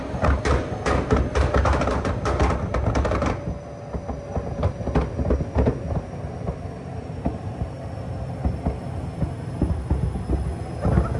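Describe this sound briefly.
Nissan R35 GT-R's twin-turbo V6 revved on a dyno, its exhaust popping and banging as it spits flames.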